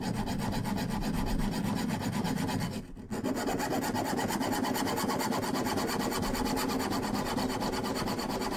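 Junior hacksaw sawing back and forth through black edge trim, a fast, even run of rasping strokes with a brief pause about three seconds in. The blade is barely getting through, which the user puts down to a poor wood-cutting blade.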